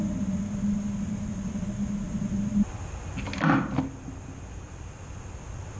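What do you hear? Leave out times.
A homemade 3-inch PVC pipe tilting mouse trap tipping down and its PVC cap door falling shut.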